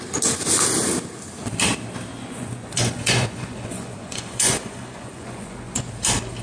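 Scattered single metal clicks and clacks, a second or so apart, from a Joker 10–13 mm self-adjusting open-end wrench being worked ratchet-style on a bolt head held in a vise, its jaw slipping back over the flats.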